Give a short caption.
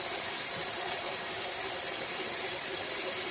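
Horizontal band sawmill running, its band blade cutting lengthwise through a large log: a steady motor hum under a high hiss of sawing.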